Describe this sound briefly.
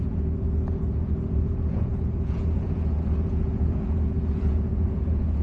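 A boat engine running.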